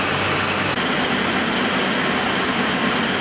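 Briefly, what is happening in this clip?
Corn stalk silage baler running steadily, a dense mechanical noise from its rollers and drive as chopped stalks feed into the baling chamber.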